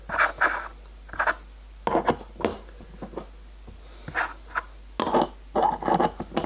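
Brass cylinder covers and a steel cylinder block being handled: a scattered run of short metal clinks and knocks, a few with a brief high ring, as the covers are set down onto the block.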